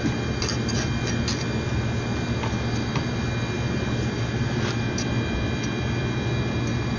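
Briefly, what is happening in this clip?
Kitchen knife scraping scales off a fish on a plastic cutting board.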